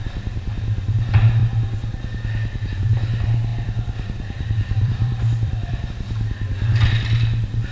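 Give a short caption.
A steady low hum runs throughout, with a few faint knocks as an athlete works through burpees on rubber gym flooring.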